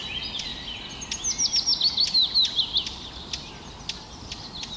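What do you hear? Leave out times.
Songbirds calling.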